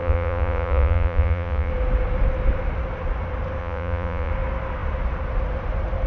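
Airbus A400M's four TP400 turboprop engines running steadily as the aircraft rolls out on the runway after landing: a continuous propeller drone with a steady humming tone and a low rumble.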